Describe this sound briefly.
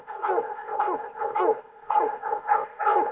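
Bear hounds barking at a treed black bear: a steady run of rapid, repeated barks that does not let up. This is the tree bark that hounds give when their quarry is treed.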